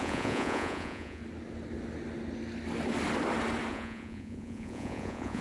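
Small sea waves breaking and washing up the shore, in three swells a few seconds apart, with a faint steady low hum underneath.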